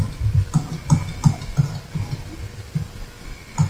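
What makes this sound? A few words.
computer mouse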